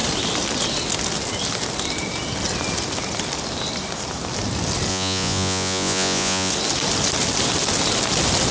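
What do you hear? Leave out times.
Nature ambience: a steady, crackly hiss of rustling leaves.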